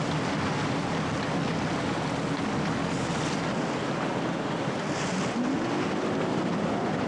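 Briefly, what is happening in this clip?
Wind buffeting the microphone over the rush and slap of choppy sea water around sailing yachts' hulls, changing abruptly at each cut between shots.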